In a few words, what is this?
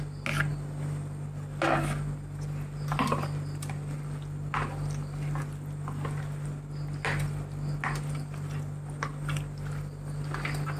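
spoon stirring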